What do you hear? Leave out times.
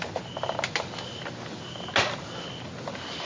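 Plastic clicks and snaps as a Sony laptop's bottom cover is pressed back onto the chassis.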